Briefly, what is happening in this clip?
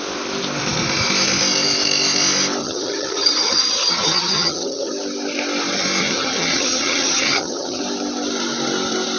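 Electric bench grinder running.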